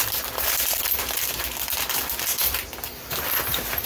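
Plastic-wrapped first-aid packets crinkling and a nylon pouch rustling as they are handled and packed, with many small clicks and taps.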